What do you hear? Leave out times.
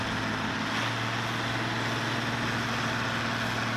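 Allis-Chalmers One Ninety XT tractor engine running under heavy load as it pulls a weight-transfer sled.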